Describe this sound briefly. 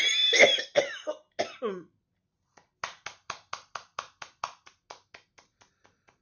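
A woman's coughing fit, several harsh chesty coughs clearing her throat.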